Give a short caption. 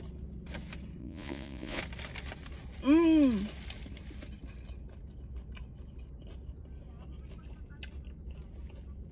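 A woman eating a sandwich in a car, against a steady low hum of the cabin: a food wrapper rustles with small scattered clicks.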